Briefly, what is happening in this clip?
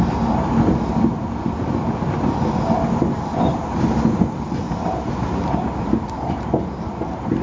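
Tobu Noda Line commuter train running at speed, heard from inside the car: a steady rumble of the wheels on the rails, with the clickety-clack of the wheels over rail joints.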